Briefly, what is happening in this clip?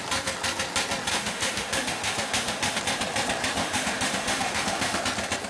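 Live-steam model showman's traction engine moving off in gear, its exhaust beating in a quick, even rhythm of sharp chuffs.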